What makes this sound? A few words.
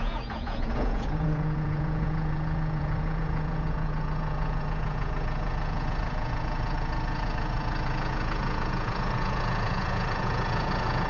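tractor engine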